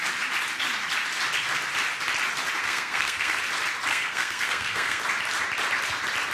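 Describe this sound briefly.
Audience applauding steadily.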